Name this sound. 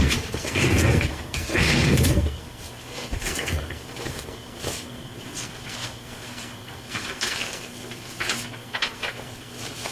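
handling noise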